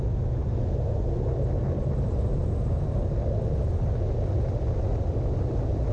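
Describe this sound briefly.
Motorcycle running steadily at road speed through curves, its engine mixed with wind rushing over the microphone.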